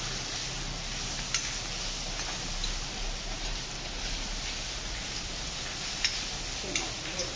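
Sliced onions and ginger–green chilli paste sizzling in hot oil in a black kadai while a steel spoon stirs them. A few sharp clicks of the spoon against the pan come about one and a half seconds in and three times near the end.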